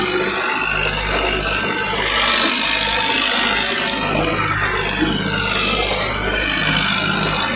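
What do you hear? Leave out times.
Tractor diesel engine running steadily: a low, even hum under a constant noisy wash.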